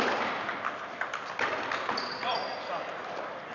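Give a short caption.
Table tennis balls clicking off paddles and the table in a large gym hall, over the chatter of many voices.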